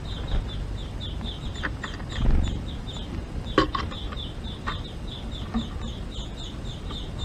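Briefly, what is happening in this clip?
Small wild songbirds at a garden feeder: faint runs of quick, high chirps, with scattered taps and rustles from birds landing and pecking at seed.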